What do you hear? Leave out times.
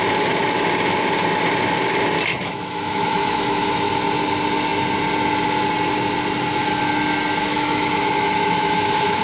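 Metal-working lathe running under power, with a steady mechanical whine from its drive and gears, while the single-point tool takes a pass on a 7/8-inch UNF thread.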